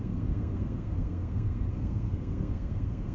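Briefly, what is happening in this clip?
Car driving along at a steady speed: a steady low rumble of engine and road noise.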